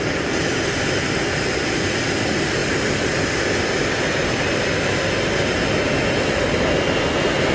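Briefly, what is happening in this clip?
The Hawker Siddeley Nimrod's Rolls-Royce Spey turbofan engines running steadily.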